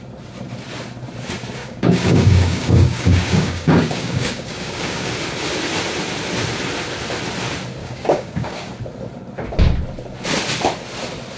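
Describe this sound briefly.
Kitchen cupboard doors and drawers being opened and shut while someone rummages.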